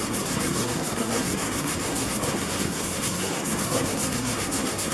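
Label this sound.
hand sanding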